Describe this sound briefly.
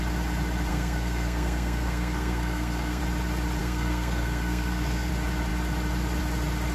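Kubota DC-105X combine harvester's diesel engine running steadily while it unloads rice grain through its auger, an even drone with steady tones that does not change.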